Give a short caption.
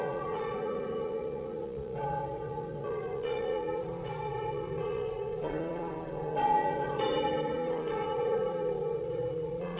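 Swinging church bells from a five-bell peal cast by Pruneri of Grosio, ringing stroke after stroke.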